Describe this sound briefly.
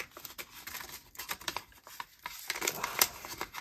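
Small white paper envelope handled and torn open by hand: irregular rustling, crinkling and tearing of paper, with sharp little crackles.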